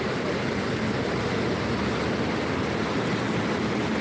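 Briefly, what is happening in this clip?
Steady low rumbling noise of wind buffeting a phone's microphone, over the general hubbub of a busy station forecourt.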